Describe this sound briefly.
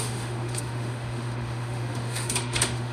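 Convection oven fan humming steadily, with a handful of light metal clinks from a spatula and tongs knocking the wire rack and sheet pan as chicken legs are turned.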